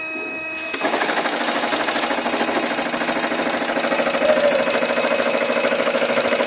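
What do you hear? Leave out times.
Brother MFC-J430W flatbed scanner mechanism running.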